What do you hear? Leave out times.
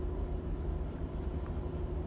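A car cruising, heard from inside its cabin: a steady low rumble of road and engine noise.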